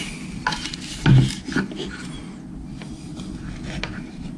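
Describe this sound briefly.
Hand carving tool shaving and scraping wood.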